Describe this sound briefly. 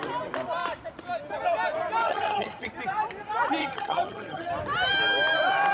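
Several voices shouting and calling out together during a rugby ruck near the try line.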